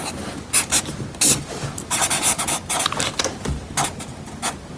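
Felt-tip marker writing on sketchpad paper: short, faint strokes that start and stop, each a quick scratch of the tip across the page.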